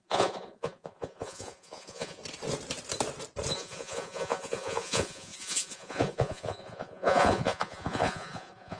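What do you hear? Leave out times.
Plastic wrap crinkling and tearing and cardboard rustling and knocking as a Topps Chrome 2020 Update Series mega box of baseball cards is unwrapped and opened.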